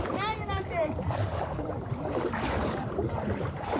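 Legs wading through floodwater, the water sloshing and splashing unevenly. A voice calls out briefly in the first second.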